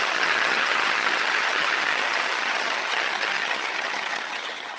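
Congregation applauding, the clapping slowly dying away over the last couple of seconds.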